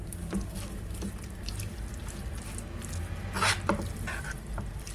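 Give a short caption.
A metal spoon stirring a thick, moist filling of grated cooked apple and walnuts in a non-stick frying pan, with irregular scrapes and clinks against the pan.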